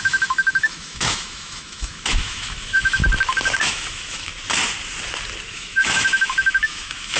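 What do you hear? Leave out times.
Grass and ferns swishing and rustling several times as someone pushes through dense undergrowth.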